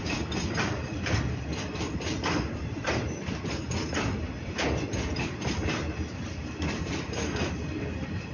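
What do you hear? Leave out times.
A long freight train of open wagons rolls past, its steel wheels clattering and knocking over the rail joints in a continuous run of clicks.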